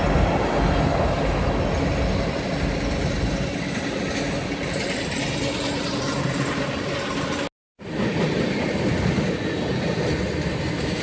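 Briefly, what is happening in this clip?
Norfolk Southern freight train rolling past.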